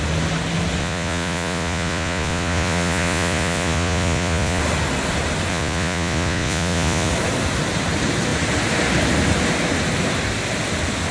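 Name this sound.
ocean waves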